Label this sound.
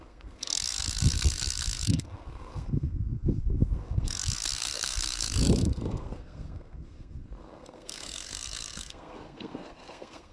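fishing reel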